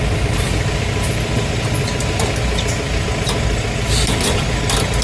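A steady low rumble with a few sharp metallic clicks and rattles, one near the start, others in the middle and a close pair past the middle, as hands work at the wire fastenings of a wire-mesh cage.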